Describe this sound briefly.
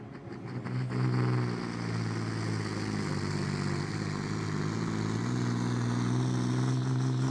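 Competition pulling truck's diesel engine running flat out while towing the brake sled.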